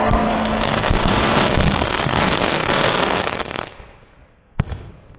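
Fireworks crackling, with several sharp pops over a dense crackle that fades out about three and a half seconds in, then two separate loud bangs near the end.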